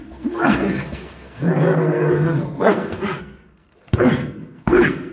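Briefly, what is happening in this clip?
Two men growling and yelling as they drill headbutts and knees into focus mitts, with sharp smacks of strikes landing on the pads several times and one long drawn-out roar.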